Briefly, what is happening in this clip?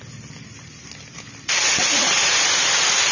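Small chuna fish frying in hot oil in an iron wok.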